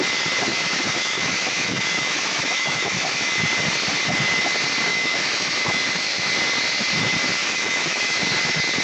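Handheld hair dryer blowing steadily, with a high steady whine over the rush of air and a gusty low rumble, drying freshly sprayed leather dye on a car seat. It is switched off near the end.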